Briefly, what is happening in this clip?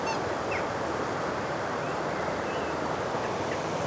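A black swan giving a few short honks.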